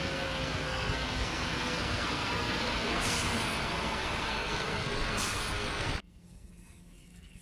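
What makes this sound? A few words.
dump truck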